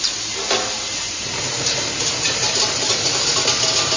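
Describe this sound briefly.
Screw and bonded washer assembly machine running: a steady hum under a hiss.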